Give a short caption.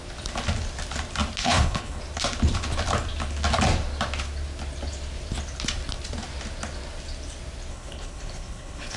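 Bengal kitten's claws catching and scratching on the sisal rope of a scratching post as it climbs, an irregular scatter of clicks and scrapes.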